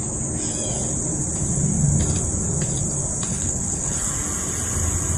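A steady, high-pitched chorus of insects shrilling without a break. Under it there is a low, uneven rumble that is loudest about two seconds in.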